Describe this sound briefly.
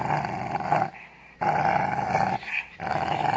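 Puppy growling over a chew bone that someone is trying to take from him: resource guarding.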